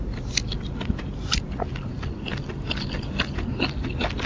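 A person chewing mouthfuls of baked mussel, close to the microphone: a scattering of small, irregular mouth clicks and smacks.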